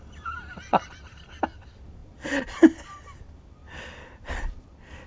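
A plastic model locomotive shell and small parts being handled: a few sharp clicks and taps, the loudest about three seconds in, between short audible breaths.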